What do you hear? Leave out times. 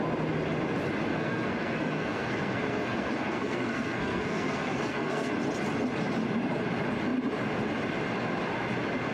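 Freight train hauled by two 81 class diesel-electric locomotives, with EMD 16-cylinder two-stroke engines, approaching and growing louder.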